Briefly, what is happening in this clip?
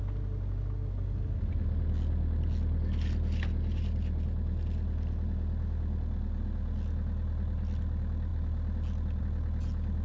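Engine of a compact construction machine running steadily, its speed stepping up and down a few times.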